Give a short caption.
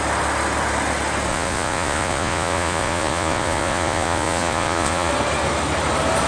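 Steady car engine idling amid traffic noise, with a faint whine that slowly rises in pitch.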